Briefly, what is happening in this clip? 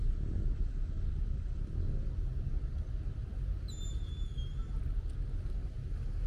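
Street traffic.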